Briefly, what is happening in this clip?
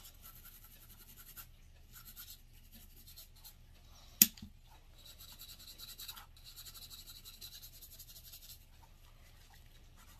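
Small cleaning brush scrubbing the parts of a field-stripped Walther CCP pistol, a faint scratchy rubbing that comes and goes. A few sharp clicks stand out.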